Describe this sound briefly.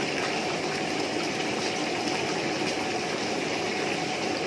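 Steady rushing water noise.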